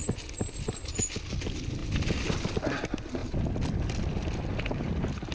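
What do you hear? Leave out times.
Mountain bike riding fast down a dirt and leaf-strewn trail: tyres rumbling and the bike rattling and knocking over bumps, with wind buffeting the microphone.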